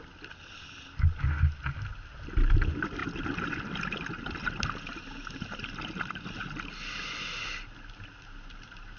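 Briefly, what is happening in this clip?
Scuba diver breathing through a regulator underwater.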